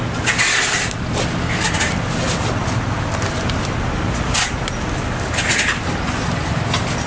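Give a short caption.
A steady low engine-like hum with short hissing noises at uneven intervals.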